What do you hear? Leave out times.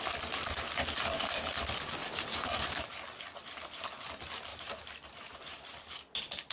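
Ingredients being stirred and scraped in a bowl with a kitchen utensil.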